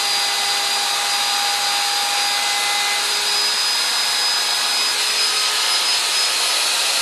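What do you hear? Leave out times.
DeWalt router motor running at full speed with a steady high whine while it routes a groove in a high-density polyethylene board.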